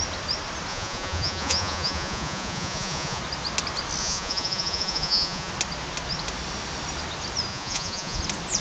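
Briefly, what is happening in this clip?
Small birds singing and chirping in many short high calls and trills, over a steady outdoor hiss.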